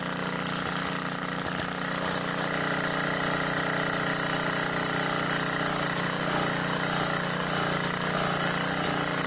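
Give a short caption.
Tecumseh 3.5 hp single-cylinder four-stroke small engine running steadily on an edger, its slow-speed mixture screw just set.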